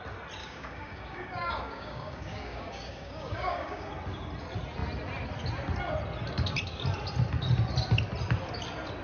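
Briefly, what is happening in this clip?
Basketball game in a large gym hall: a basketball bouncing on the hardwood court, sneakers squeaking, and players and onlookers calling out, all echoing in the hall.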